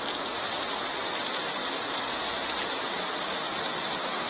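A steady, high-pitched insect chorus drones without a break.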